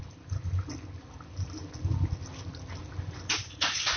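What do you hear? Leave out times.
Curry gravy simmering in a pan, with scattered clinks and clatters of a utensil and a glass lid against the pan.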